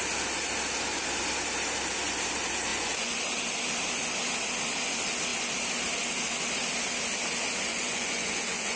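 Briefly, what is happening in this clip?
Tractor-driven paddy thresher running under load: a loud, steady mechanical din of the threshing drum and cleaning fans, mixed with the tractor's diesel engine working.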